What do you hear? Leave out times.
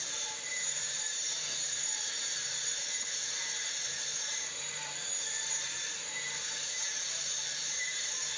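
Steady mechanical noise, a continuous hiss with a few constant tones and a low hum, unbroken throughout.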